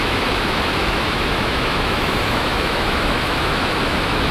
白沙屯漁港, Tongxiao Township - In the fishing port of the beach
In the fishing port of the beach, Fireworks and firecrackers sound